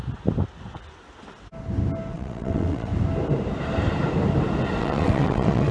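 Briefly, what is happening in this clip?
A Seibu 20000 series electric train passing close by.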